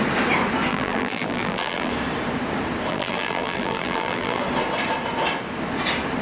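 Commercial kitchen at work: a steady background rush with metal pans and utensils clanking now and then, the sharpest strike about a second in.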